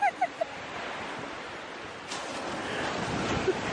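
Small waves breaking and washing up a sandy beach, with wind buffeting the microphone. Right at the start comes a quick run of about five short, high calls.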